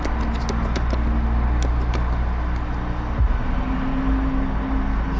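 Computer keyboard typing, a few scattered keystroke clicks over a steady low rumble and hum; the hum's pitch shifts about three seconds in, with a single thump.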